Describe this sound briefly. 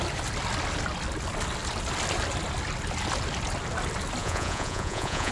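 Seawater washing and sloshing among concrete tetrapod breakwater blocks as a steady wash, with a few brief sharper splashes.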